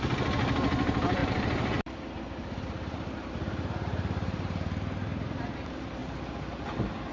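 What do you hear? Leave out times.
A vehicle engine running, with voices in the background.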